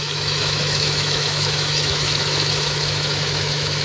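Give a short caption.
Fish in a tomato and onion mixture sizzling in a cooking pot.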